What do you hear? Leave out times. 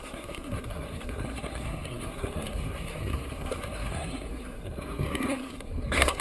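Mountain bike rolling fast down a dirt trail, picked up by a camera on the handlebars: steady rumble of the tyres over the ground and rattling of the bike.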